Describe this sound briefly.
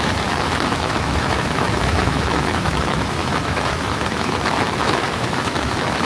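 Heavy rain falling steadily and hard on surfaces.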